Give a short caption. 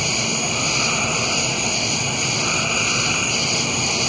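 Night-time chorus of insects and frogs.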